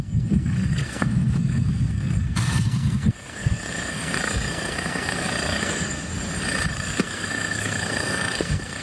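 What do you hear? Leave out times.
Strong wind buffeting the microphone, a loud low rumble that swells in gusts, with a steady high-pitched whine running underneath.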